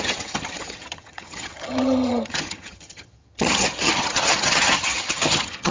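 Gift wrapping paper being torn and crumpled as a large present is unwrapped. The rustling comes in two spells with a short pause between them.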